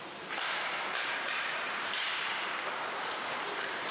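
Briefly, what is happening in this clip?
Ice hockey play.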